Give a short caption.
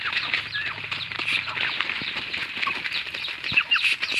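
A flock of hens pecking rice grains off a plastic feed sack: a dense patter of quick beak taps, with short calls from the birds among them.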